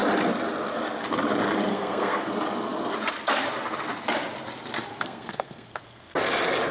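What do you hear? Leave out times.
Skateboard wheels rolling over concrete, with several sharp clacks of the board popping and landing.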